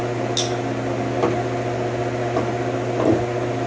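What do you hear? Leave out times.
Steady hum of an electric shop fan, with a few faint clicks and taps of hand-tool work inside a car door.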